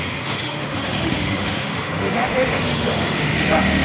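Busy street ambience: a steady wash of traffic noise with a low rumble, under scattered background voices of passers-by.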